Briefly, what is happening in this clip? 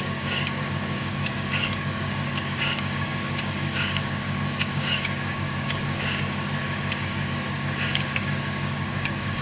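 A vegetable peeler shaving a carrot into long thin strips.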